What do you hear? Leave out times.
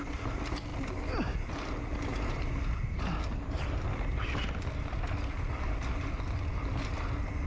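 Mountain bike descending a dirt trail at speed: tyres rolling over dirt and dry leaves, with the bike rattling and clattering over bumps and wind buffeting the camera microphone.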